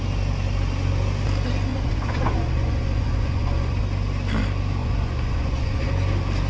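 JCB 3DX backhoe loader's diesel engine running steadily as its backhoe digs soil, with a couple of faint scrapes from the bucket.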